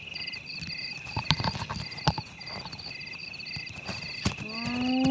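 Night insects chirping steadily, with a few faint clicks. About four and a half seconds in, a spotted hyena starts a whoop: one long call that rises slowly in pitch.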